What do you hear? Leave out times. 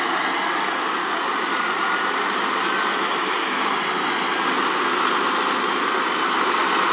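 Heavy loaded dump truck's diesel engine running steadily as the truck manoeuvres and backs up.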